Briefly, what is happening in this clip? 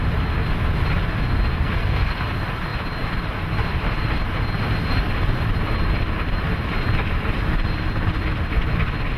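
Union Pacific 844, a 4-8-4 Northern steam locomotive, running past at speed: a steady, even rushing noise of exhaust and running gear, without separate exhaust beats.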